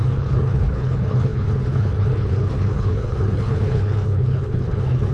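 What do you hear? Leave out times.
BMW 325 E36 race car's straight-six engine running steadily at speed, heard from inside the cabin as a loud, even low drone mixed with road and wind noise.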